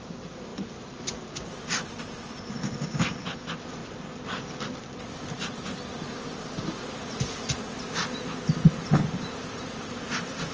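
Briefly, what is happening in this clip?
Honeybee colony buzzing steadily at a hive entrance, the bees stirred as the hive is opened. Scattered short clicks and light knocks sound over the buzz.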